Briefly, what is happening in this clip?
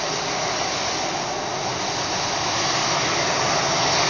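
Boeing 737-500's CFM56-3 jet engines running at low taxi power, a steady roar with a constant high whine.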